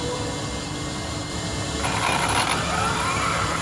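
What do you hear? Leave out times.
Arrma Felony 8S RC car with a TP 4050 3200Kv brushless motor.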